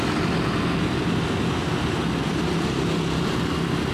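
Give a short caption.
Steady traffic noise heard while riding a motorbike: a low engine hum under a constant rushing road noise, with the motorbikes and cars around it.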